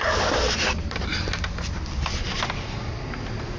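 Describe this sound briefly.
Handling noises from hands working with cables, plastic and paper.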